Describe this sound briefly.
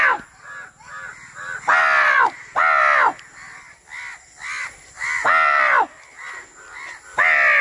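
A man imitating crow caws to call crows in.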